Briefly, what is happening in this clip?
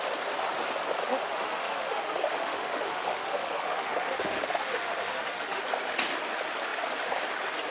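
Shallow rocky stream running steadily over stones, a continuous babbling rush of water.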